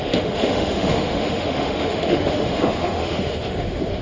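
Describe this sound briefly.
Water and wind rushing along a small sailboat's hull, with a few sharp ratcheting clicks from the deck hardware as a crewman hauls in a sheet while the boat tacks.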